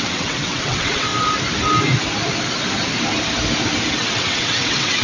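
Heavy rain pouring steadily, a dense even hiss. Two short high beeps sound about one and a half seconds in.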